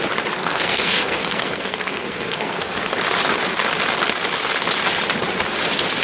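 Heavy rain falling on a vinyl sheet rigged overhead as a tarp: a steady hiss dotted with small drop ticks, swelling louder several times. The plastic of a rain poncho rustles near the end as it is pulled off.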